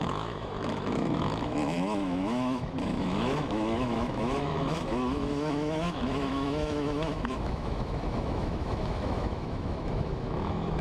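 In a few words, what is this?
motorcycle engine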